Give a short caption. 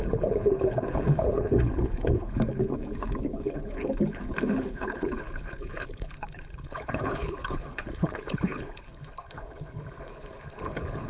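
Water gurgling and bubbling as heard underwater, in wavering swells.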